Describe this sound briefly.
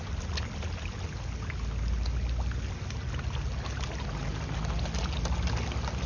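A mass of koi crowding the pond surface for food, churning and splashing the water: a steady watery sloshing peppered with many small sharp splashes, over a low rumble.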